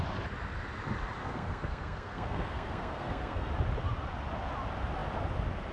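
Steady wash of sea surf, with wind buffeting the microphone in an uneven low rumble. Faint distant voices can be heard behind it.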